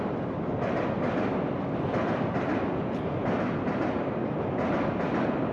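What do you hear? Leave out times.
Chuo Line electric commuter train running across a steel girder railway bridge: a steady rumble of wheels on rails with repeated clacks.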